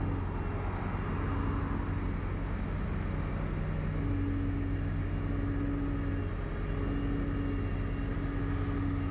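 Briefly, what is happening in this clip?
A heavy vehicle engine running steadily at low speed as the self-propelled sand bedder creeps down the trailer ramps.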